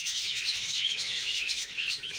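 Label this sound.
budgerigar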